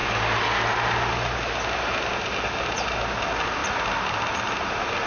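Steady rumble of vehicle traffic, with six short, thin, high bird chirps that arch or rise in pitch, about one a second.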